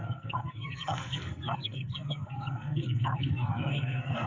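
Chickens clucking, a short call every second or so, among many quick high chirps from other birds, over a steady low hum.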